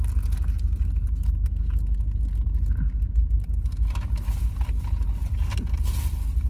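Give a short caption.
Steady low rumble inside a car, with the paper wrapper of a fried chicken sandwich crinkling and crackling as it is handled and eaten.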